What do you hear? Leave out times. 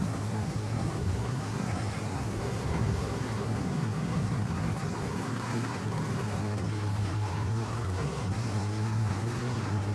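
Big engines running loud and steady, their pitch rising and falling as they rev, over a constant din of crowd voices echoing in a stadium.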